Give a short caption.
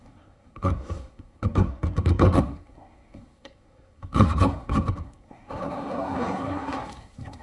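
Checkering file cutting thumb jimping grooves into the steel spine of a knife blade clamped in a vise: several groups of quick file strokes, with short pauses between them.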